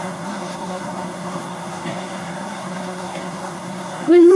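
Low steady electrical hum in a quiet room; about a second before the end, a young woman's voice begins a short held hummed note.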